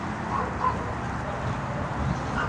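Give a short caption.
A dog giving several short, high-pitched yips and whimpers during play, over a steady low background noise.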